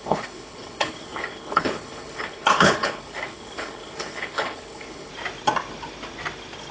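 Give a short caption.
Scattered small clicks and taps of fingers handling a drone flight controller board and pushing a small plastic wire connector into its socket.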